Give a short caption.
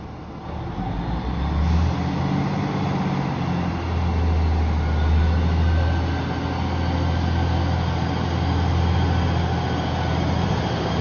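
Class 153 diesel multiple unit pulling away.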